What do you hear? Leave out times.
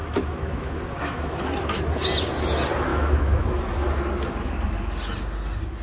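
An Absima Sherpa RC scale crawler's small electric motor and gearbox whining as it crawls slowly over paving and up a wooden plank ramp, the pitch rising and falling with the throttle. Occasional clicks and knocks come from the tyres and chassis.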